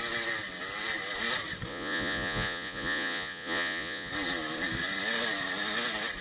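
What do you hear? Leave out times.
1984 Yamaha IT200's two-stroke single-cylinder engine revving up and down as it is ridden hard over a rough trail, its pitch rising and falling with each throttle change.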